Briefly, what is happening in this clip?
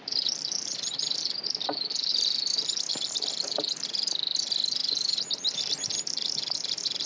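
Thorn-tailed rayadito singing.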